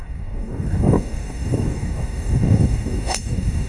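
A single sharp crack of a golf club striking the ball off the tee, about three seconds in, over a low rumble of wind on the microphone.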